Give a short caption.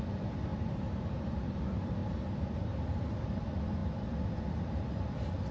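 Airliner cabin noise: a steady low rumble with a faint hum over it, heard through a phone's microphone.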